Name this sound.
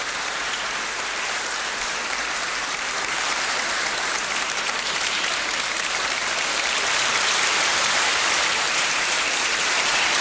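audience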